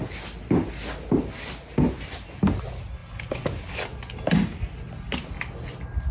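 Footsteps on a hard tiled floor, a regular walking pace of about one and a half steps a second, thinning to two more spaced steps in the second half as the walker moves out into a garage.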